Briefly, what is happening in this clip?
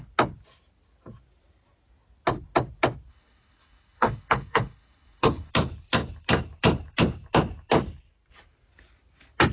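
Hammer blows nailing wooden boards to the cabin's timber frame.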